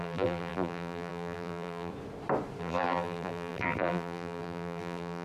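A wooden tray set down on a wooden tabletop, then glass clip-top jars put down on the tray and shifted into place. There are a few sharp knocks near the start, a knock and a short scrape about two and a half seconds in, and two quick knocks about three and a half seconds in.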